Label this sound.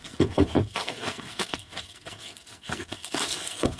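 plastic wrap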